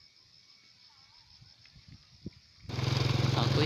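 A few faint handling clicks, then from about three seconds in a loud, steady engine-like drone starts abruptly, with a man's voice over it.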